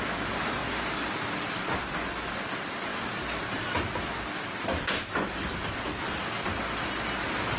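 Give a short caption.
Steady rain on the school bus, with a few wooden knocks as plywood subfloor sheets are handled and set down.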